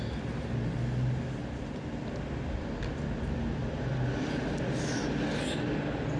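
Steady low outdoor rumble, with a breathy hiss of a person's breathing from about four seconds in.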